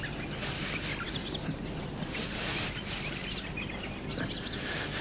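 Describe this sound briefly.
Small birds chirping here and there over a steady background hiss.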